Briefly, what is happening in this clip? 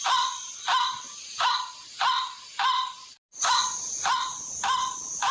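White-breasted waterhen calling, a recorded call of the kind played as a lure.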